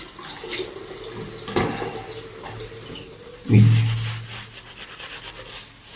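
Soft, wet rubbing of a chunk of shaving soap and thick lather being worked into a damp beard, with a brief low hum about three and a half seconds in.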